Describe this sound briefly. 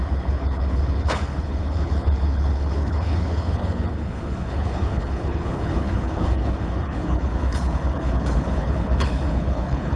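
Norfolk Southern GE Dash 9-40CW diesel locomotives passing close at the head of an intermodal train, their engines running with a deep, steady rumble. A few sharp clicks come through.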